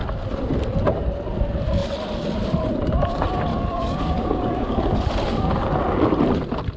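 Mountain bike riding down a trail: wind buffeting the microphone and tyres rumbling over the ground, with a few sharp knocks. A steady whine runs through the middle.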